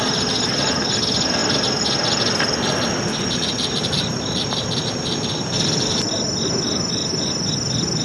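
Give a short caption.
Chorus of insects.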